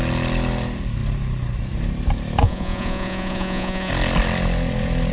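Motor scooter engine heard from the rider's seat while riding. The engine note falls and rises as the throttle is eased and opened, with a couple of sharp knocks about two and a half seconds in.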